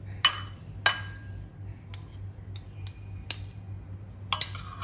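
Metal spoon clinking against a ceramic plate and bowl: about seven sharp clinks at irregular spacing, each with a short ring, the loudest about half a second in, about a second in and near the end.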